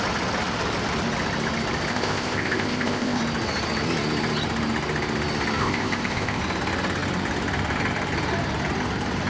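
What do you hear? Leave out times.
Vintage tractor engines running as the tractors drive slowly past one after another, with people talking over them.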